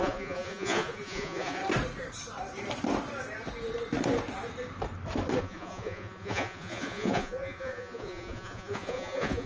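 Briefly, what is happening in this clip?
Cardboard blaster boxes being set down and stacked on a tabletop: a string of irregular light knocks and scuffs.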